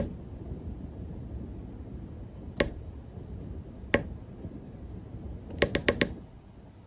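Small tactile push button on a breadboard being pressed, each press and release giving a sharp little click. A quick run of four clicks comes near the start, then a single press about two seconds in is held for over a second before its release click, and another quick run of clicks comes near the end: a double click, a long press, then another rapid click sequence.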